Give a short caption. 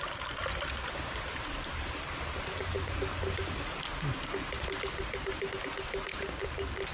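Water pouring and trickling over a steady hiss.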